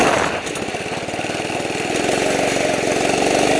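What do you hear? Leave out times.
Go-kart engine heard on board, its pitch rising as it accelerates and falling away each time the throttle is lifted, several times over.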